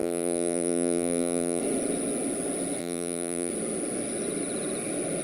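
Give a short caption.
Boeing 737-400's CFM56-3 turbofan engines heard from the ground as the airliner climbs away after takeoff: a steady jet rumble, slowly fading.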